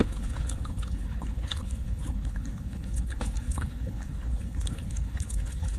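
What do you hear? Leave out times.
Baby macaque biting and chewing a red-skinned fruit close up: many sharp crunching clicks over a steady low rumble.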